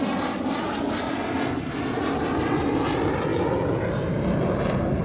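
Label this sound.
jet aircraft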